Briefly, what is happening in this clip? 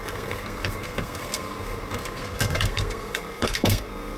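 Small sharp clicks and taps of a screwdriver and plastic parts being handled while the screws holding a Fluke 189 multimeter's circuit board are taken out, over a faint steady hum.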